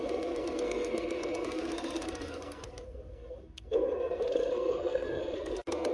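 Cross RC KrAZ 260 1/12 scale six-wheel RC truck running with a steady mechanical drone. It sinks between about three and four seconds in, then surges back. A rising whine comes in near five seconds, and the sound breaks off for an instant just before six.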